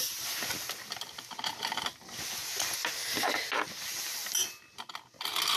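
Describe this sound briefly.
Handling noise from a phone being held and moved about: irregular knocks, clicks and scraping rub against the microphone, starting after a near-silent first moment.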